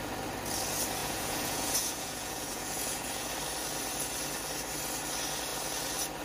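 Benchtop belt sander running with a steady motor hum, with a hissing rasp in several strokes as a plasma-cut steel part is ground against the belt. The grinding stops about six seconds in while the motor keeps running.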